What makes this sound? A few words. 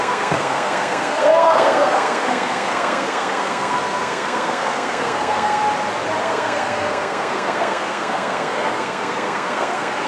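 players' voices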